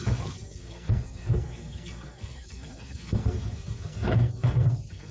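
Kitchen tap running water, with several dull knocks and clunks, the loudest cluster about four seconds in.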